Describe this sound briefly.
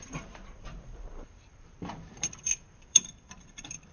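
Irregular metallic clinks, jingles and knocks in small clusters with short pauses between.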